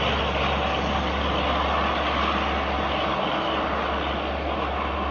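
Diesel freight locomotive hauling a passenger express, its engine working hard as the train picks up speed and draws away: a steady low drone with a broad rumble over it, easing off slightly toward the end.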